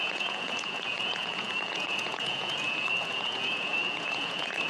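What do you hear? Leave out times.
A dense chorus of frogs calling, a steady high-pitched mass of overlapping peeps with no break, and scattered sharp clicks throughout.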